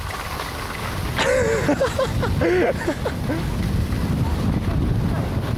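Wind buffeting the camera's microphone as it moves down a ski slope, a loud steady low rumble. A person's voice calls out briefly between about one and two and a half seconds in.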